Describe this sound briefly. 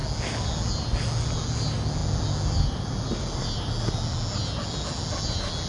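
Steady outdoor chorus of insects, a high continuous chirring with an evenly repeating pulse, over a low rumble.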